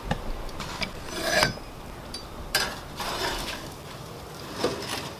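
A spatula and a wooden cedar plank scraping and knocking against the grill grates as the planked salmon is lifted off, in several separate strokes.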